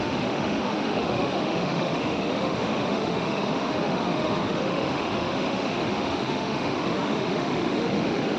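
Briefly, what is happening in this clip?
Loud, steady rush of whitewater tumbling over rock ledges in a shallow river cascade at a waterfall.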